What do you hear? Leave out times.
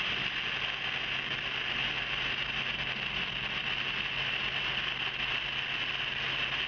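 CO2 laser cutter running as it cuts MDF: a steady, even hiss with a high edge and a low hum underneath.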